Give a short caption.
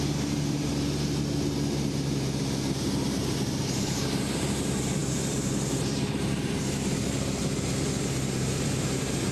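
Cessna 172's engine and propeller running steadily in flight, heard from inside the cockpit as a constant low hum.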